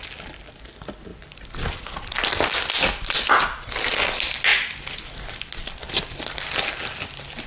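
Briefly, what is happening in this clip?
Hands kneading and stretching clear slime packed with foam beads: sticky crackling, popping and crunching in irregular bursts.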